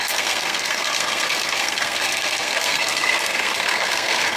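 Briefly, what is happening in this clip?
Water drops from the nozzles of a Kelvin water dropper falling into water-filled foil pie tins in a steady, rapid patter, with a few sharper clicks. The sound of the drops shifts as the charge builds, and it goes back to normal each time the hanging foil rings touch and discharge.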